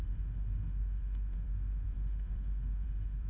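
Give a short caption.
Pipe wrenches working black steel gas pipe fittings.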